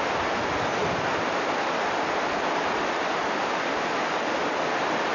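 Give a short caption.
Mountain stream water rushing steadily.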